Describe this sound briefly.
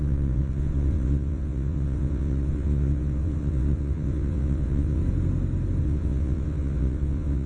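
Single-engine propeller airplane's engine and propeller running steadily, heard from inside the cockpit, with a steady rushing noise over a low hum.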